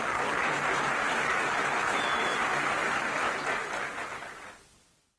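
Audience applauding, fading away about four and a half seconds in.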